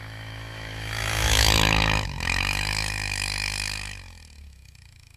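A vehicle engine revving hard, growing louder over the first two seconds, its pitch dropping sharply a little past two seconds in and then climbing again, before it fades away over the last second or so.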